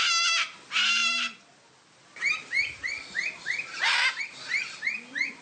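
Parrots calling. Two loud, harsh screeches of about half a second each come in quick succession, then a rapid series of short chirps at about three a second. Another harsh screech breaks in about three and a half seconds in.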